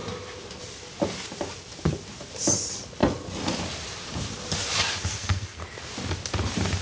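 Soft knocks, thuds and rustling as a person in socks shifts, kneels and steps on a wooden parquet floor, with a brief high hiss about two and a half seconds in.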